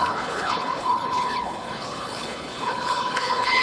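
Spectators' voices calling out across an open football pitch, with long drawn-out high calls about a second in and again near the end.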